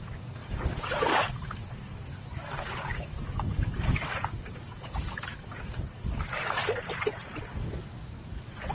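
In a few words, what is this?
water lapping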